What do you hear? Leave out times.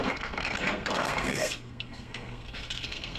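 Hard plastic LEGO DUPLO bricks and train pieces clicking and clattering as they are handled.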